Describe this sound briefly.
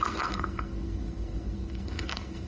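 A scattering of light clicks and taps from a small plastic toy container being handled and opened and small polymer clay slices dropping onto slime and a wooden table.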